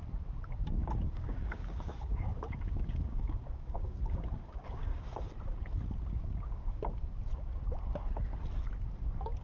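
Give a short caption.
Wind buffeting the microphone and water slapping against the kayak's hull, with scattered small clicks and knocks.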